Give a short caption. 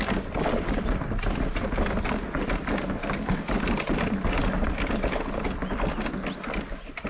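Electric mountain bike going over a rocky trail: a dense, irregular clatter of knocks and rattles from stones under the tyres and the bike shaking, over a steady low rumble.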